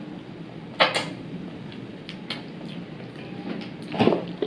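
Close-miked eating of a sauced fried chicken wing: a few sharp crunching, smacking bites and chewing. The loudest crunch comes about a second in, with another cluster near the end.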